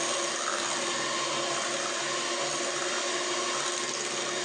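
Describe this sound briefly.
Electric hand mixer running steadily at one speed, its twin beaters whipping a runny cheesecake batter in a glass bowl.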